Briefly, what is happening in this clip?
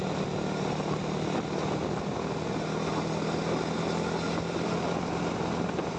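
Motorcycle engine running steadily under way, a constant drone with wind rushing over the microphone.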